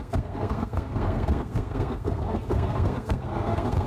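Nissan GT-R's twin-turbo V6 exhaust running with a low rumble broken by a rapid, irregular string of loud pops and bangs as it shoots flames from the tailpipes.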